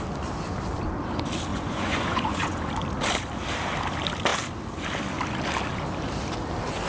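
Wind buffeting the microphone in a steady rumble, with a few short sharp noises in the middle.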